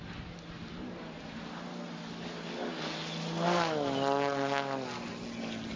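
Propeller aircraft flying a low pass: a steady engine drone that swells to its loudest about four seconds in, its note sliding down in pitch as the plane goes by.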